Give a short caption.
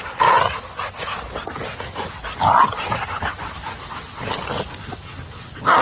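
Dogs panting and scuffling as they play-wrestle in grass, in irregular bursts.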